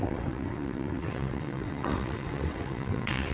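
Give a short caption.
Sharp clicks of a pool cue and billiard balls striking on a pool table, a few times.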